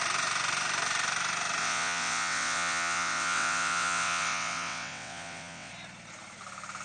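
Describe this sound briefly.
Small walk-behind corn harvester's engine running loud and steady as the machine cuts and picks its way through corn stalks, a rhythmic mechanical clatter.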